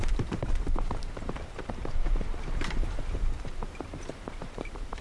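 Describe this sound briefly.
Horse's hooves clopping on a dirt road as a horse-drawn cart approaches: a run of irregular knocks over a low rumble.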